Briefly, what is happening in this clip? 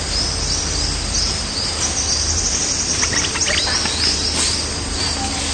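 Bulbul calls: a short, high note repeated steadily.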